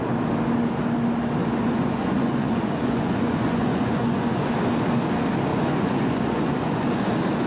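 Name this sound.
train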